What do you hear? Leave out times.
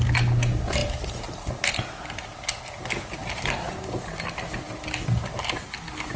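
Small hand screwdriver turning screws into a plastic quadcopter canopy and frame, with light irregular clicks and ticks from the bit and handling.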